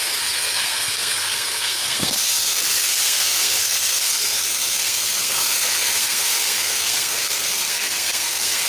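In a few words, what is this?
frying food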